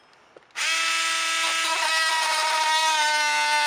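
Ryobi cordless power tool switching on about a second in and running with a steady whine while cutting through nails in the window sill framing.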